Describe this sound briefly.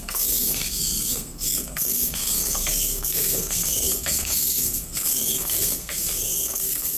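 Miniature RC car's tiny motor and gears whirring in repeated bursts as it is driven back and forth on a wooden tabletop, with a scatter of small clicks and scuffs.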